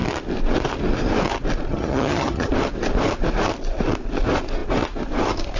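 Shaved ice being chewed and crunched close to a clip-on microphone, with a metal spoon scraping and scooping through a dish of powdery shaved ice; a steady run of small crackles and scrapes.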